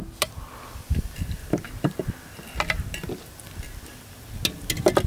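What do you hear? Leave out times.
Raw meat pieces are handled and set into a large aluminium pot of water, giving soft thuds and scattered knocks and clicks against the pot and table.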